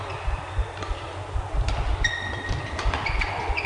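Badminton rally: rackets strike the shuttlecock in sharp pops about once a second, and rubber-soled court shoes squeak on the court floor in the second half.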